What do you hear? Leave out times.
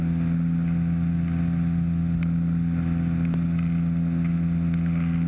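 Ultralight trike's engine and propeller running at steady cruise power in flight, a constant drone that holds one pitch throughout.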